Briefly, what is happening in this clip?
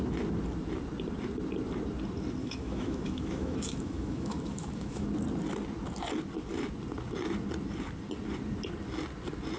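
Close-miked chewing of macarons, uneven and wet, with scattered sharp clicks.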